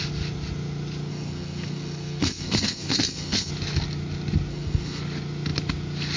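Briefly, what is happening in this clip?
Pneumatic roofing nailer firing into asphalt shingles in quick runs of sharp shots.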